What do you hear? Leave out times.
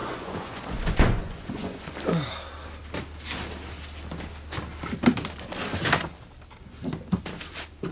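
Scattered knocks and thuds of movement in a room over a steady low hum.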